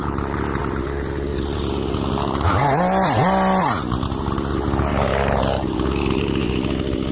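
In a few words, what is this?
chainsaw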